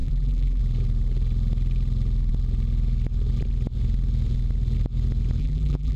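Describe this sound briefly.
Inflatable hovercraft's engine and caged propeller running under steady power as the craft glides over snow and ice, a loud, even drone with a deep hum.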